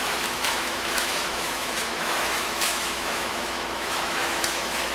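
Swimmers' arm strokes splashing through pool water: a splash every second or so over a steady hiss of churning water.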